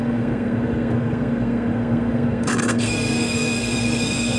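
Ricoh GR1s compact film camera taking a picture with its body opened up. About two and a half seconds in there is a short burst of mechanism noise, followed by a steady high-pitched whine for about two seconds.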